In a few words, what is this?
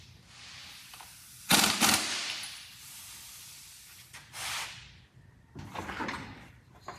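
impact wrench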